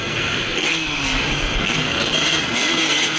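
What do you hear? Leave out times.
Yamaha YZ125 two-stroke single-cylinder engine being ridden hard, revving up and easing off again and again.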